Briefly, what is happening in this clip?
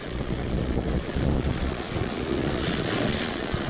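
Rough sea surf breaking and washing over shoreline rocks, swelling into several louder hissing surges of foam, with wind rumbling on the microphone.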